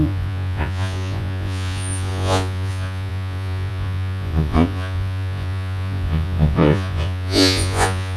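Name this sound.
furniture panels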